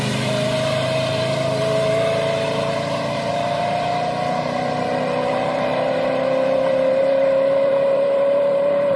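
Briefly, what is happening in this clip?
Chevy 454 big-block V8 in a C20 pickup run hard through a burnout.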